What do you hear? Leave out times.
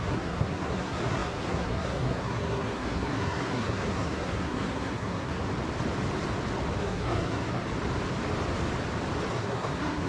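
Whitewater rapids on the Magnetawan River rushing steadily over and around rock, an even, unbroken roar of fast water.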